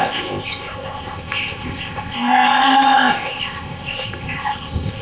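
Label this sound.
livestock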